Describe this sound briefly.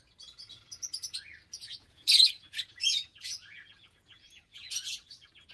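Lovebirds chirping and chattering: many short, high-pitched chirps in quick clusters, broken by brief lulls.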